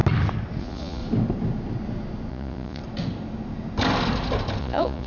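A basketball bounced twice on a gym floor, two sharp thuds half a second apart, as a free throw shooter dribbles before shooting; a few seconds later a single louder bang, the ball striking the hoop on the shot.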